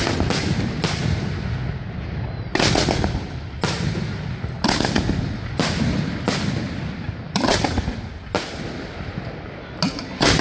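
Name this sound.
fireworks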